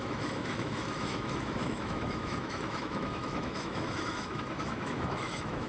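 Steady rumble and clatter of machinery, fading in at the start, with a faint short beep repeating about once a second.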